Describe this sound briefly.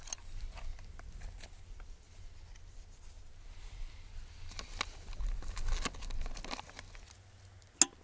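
Small camping gear being handled: scattered clicks, taps and crinkles.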